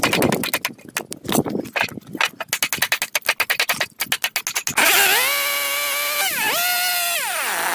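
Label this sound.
circular saw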